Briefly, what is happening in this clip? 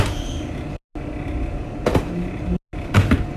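Handling noises from plastic-wrapped food packs and produce.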